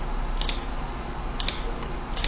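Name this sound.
computer mouse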